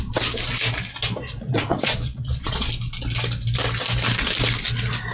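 Plastic packaging crinkling and tearing in irregular bursts of rustles and small clicks, typical of opening sealed trading-card boxes or packs. A faint low steady hum sits underneath.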